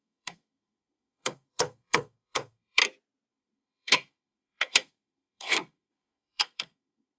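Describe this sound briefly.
Small metal magnetic balls clicking as they are snapped onto the model by hand, in scattered sharp clicks.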